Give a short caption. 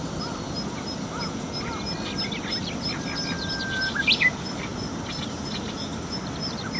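Birds chirping and calling beside a river over a steady low background noise.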